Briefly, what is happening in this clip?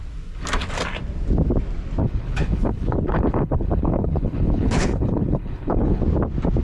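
A few clicks and knocks from a heavy ship's door with a porthole being opened onto an open deck.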